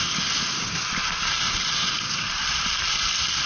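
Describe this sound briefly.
Skis scraping and hissing over the snow during a downhill run.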